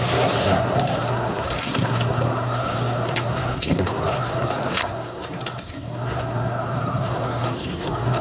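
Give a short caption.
Electrolux top-load washing machine agitating a load of towels in water: a steady motor hum with water sloshing.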